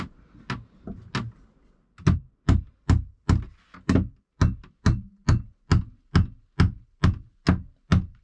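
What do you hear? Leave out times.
Hammering on wood: a few scattered knocks.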